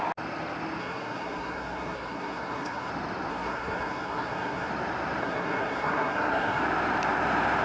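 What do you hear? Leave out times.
A convoy of pickup-based fire brush trucks approaching on wet pavement: engine noise and tyre hiss growing steadily louder as the lead truck nears.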